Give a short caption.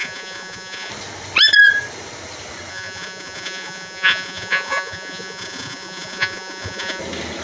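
A green parrot squawking.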